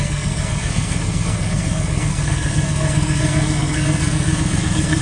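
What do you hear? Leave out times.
1968 Chevrolet Camaro's 327 small-block V8 idling steadily.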